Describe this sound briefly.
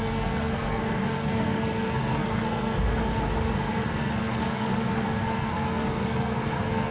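Steady machine hum from a DIY CNC milling machine as its axes feed slowly through a probing cycle with the spindle stopped.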